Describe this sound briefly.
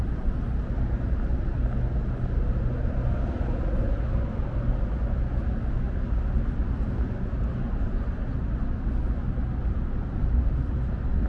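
Street traffic: a steady, continuous rumble of passing cars, with no single sound standing out.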